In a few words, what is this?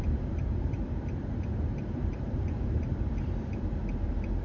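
car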